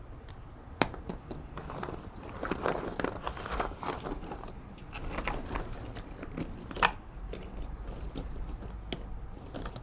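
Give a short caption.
Fingers rummaging and stirring loose cardboard jigsaw puzzle pieces in a cardboard box, a dry rustling clatter in repeated bursts with small sharp clicks as pieces are picked up and dropped.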